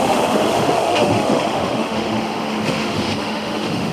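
An airliner's jet engines heard at a distance as a steady broad rumble, with wind buffeting the microphone.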